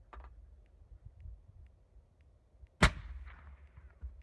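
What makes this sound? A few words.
rifle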